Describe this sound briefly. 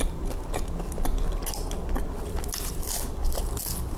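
A person biting and chewing a flaky-crusted egg tart close to a clip-on microphone, with many small, irregular crisp crackles.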